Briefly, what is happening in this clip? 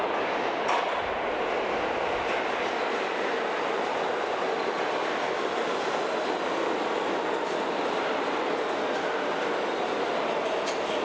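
R46 subway train pulling into an underground station with loud echoing wheel and track noise. Its whine falls in pitch as it brakes.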